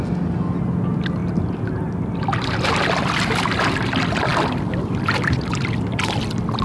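A hooked smallmouth bass thrashing at the surface, splashing hard from about two and a half seconds in, with a few smaller splashes after. A steady low hum runs underneath.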